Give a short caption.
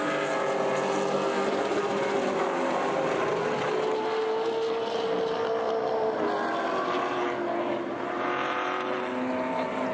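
Pro Late Model stock cars racing past, their V8 engines running hard together, overlapping engine notes rising and falling in pitch as the cars go by.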